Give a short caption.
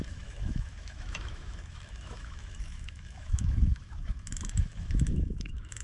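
Water moving at the shore with wind rumbling on the microphone, broken by a few short knocks and brief rustling hisses.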